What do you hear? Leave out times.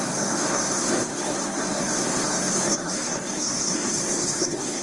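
MultiCam CNC router spindle cutting baltic birch plywood.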